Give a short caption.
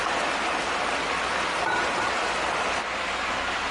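Thick tomato sauce simmering in an enamelled cast-iron pan: a steady hiss with scattered small pops as bubbles burst.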